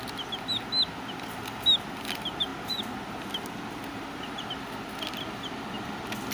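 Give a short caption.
Baby chicks peeping: many short, high chirps that rise and fall, coming in scattered runs, over a steady background noise. A few sharp clicks stand out now and then.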